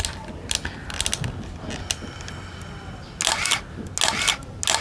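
Canon EOS 500N film SLR body clicking as its controls are worked: a few light clicks, then a run of four sharp mechanical clacks about two-thirds of a second apart in the second half.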